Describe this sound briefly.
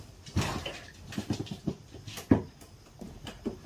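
A dog tearing and chewing at a cardboard box with its teeth: irregular crackles, rips and crunches of cardboard.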